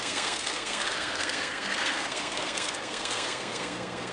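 Steady rushing noise of strong wind and blowing dust against a moving car, heard from inside the cabin, in the outer circulation of a weak tornado; a low steady hum from the car joins near the end.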